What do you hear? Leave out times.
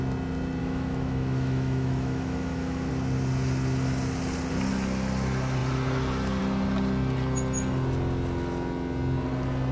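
A low, droning hum of several steady tones.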